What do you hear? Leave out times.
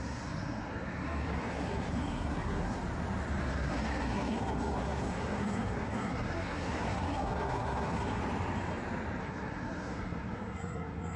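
Street traffic: cars passing on the road.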